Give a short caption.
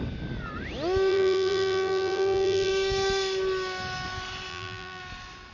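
Bixler 2 model plane's electric motor and pusher propeller whining. The pitch dips.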